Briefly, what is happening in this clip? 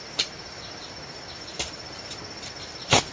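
A steady high-pitched insect drone.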